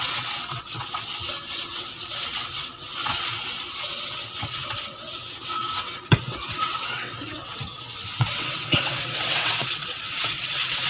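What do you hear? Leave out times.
Raw chicken pieces being kneaded with seasoning by a hand in a thin plastic bag.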